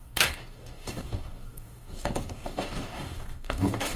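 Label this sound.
cardboard box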